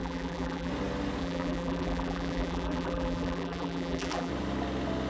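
Tractor engine running steadily, with one sharp click or knock about four seconds in.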